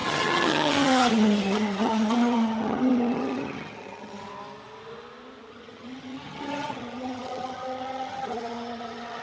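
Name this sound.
F1 car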